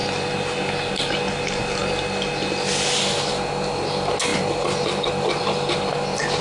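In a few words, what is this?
clicks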